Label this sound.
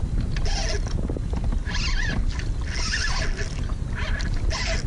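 wind and water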